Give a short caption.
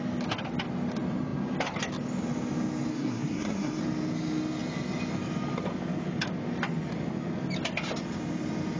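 New Holland Kobelco E80B midi excavator's diesel engine running steadily under working load while it digs, with a handful of sharp knocks and clanks from the digging gear.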